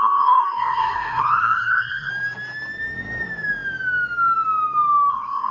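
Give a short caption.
Ambulance siren sounding a slow wail.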